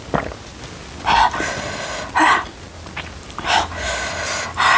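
A woman blowing out hard, open-mouthed breaths, four or five in a row, as she reacts to the burn of extra-spicy chilli food.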